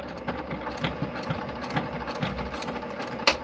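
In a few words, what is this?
sewing machine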